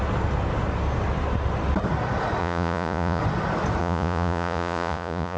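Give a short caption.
Snowy city street traffic: a steady low rumble of vehicles, with wind buffeting the microphone.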